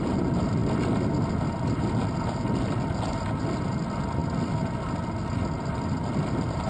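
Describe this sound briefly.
Steady rumble of wind and road vibration picked up by a handlebar-mounted GoPro Hero 2 as a bicycle rolls along a city street, with a few light knocks from bumps.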